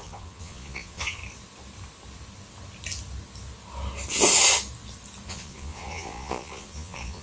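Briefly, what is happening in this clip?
Close-miked eating of saucy instant noodles.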